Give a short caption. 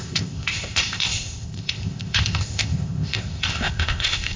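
Hand ratchet clicking in quick, irregular strokes as it runs in a bolt fastening a steel motor mount to an engine block, with light metal clinks among the clicks.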